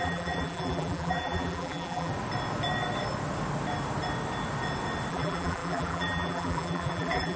Night at the countryside with cows and crickets
Recorded near a farmhouse with crickets in the garden and cows in the field. In the distance you can sometimes hear cars from a road.
Recorded in Gasel, Switzerland.